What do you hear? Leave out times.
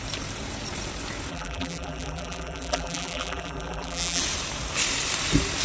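Raw prawns going into a clay pot of hot masala.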